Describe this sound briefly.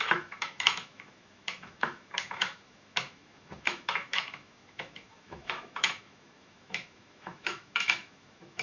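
Irregular light clicks and ticks of a hand tool turning the stock screw at the butt of a Sauer 303 rifle, fastening the stock onto the action.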